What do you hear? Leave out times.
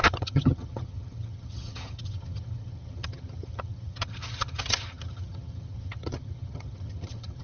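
Small steel bolts, nuts and ring terminals clinking and rattling as they are handled and threaded together. There are several short runs of rapid ratchet-wrench clicks as the nuts are tightened, over a steady low hum.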